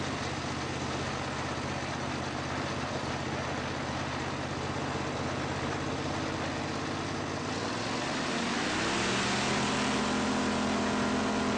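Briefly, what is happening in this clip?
Kohler 725 cc V-twin four-stroke engine of an ultralight trike, running at a steady low speed.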